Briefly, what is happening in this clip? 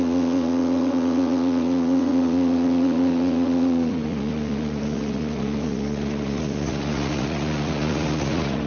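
Electric motor and propeller of an FMS T-28 Trojan RC plane in flight, heard from on board: a steady whine whose pitch steps up and down with the throttle.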